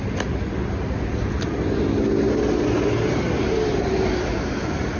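Tatra T3SU tram running, with a steady low rumble and a motor whine that swells and glides up and then down between about two and four and a half seconds in. A sharp click sounds about half a second in.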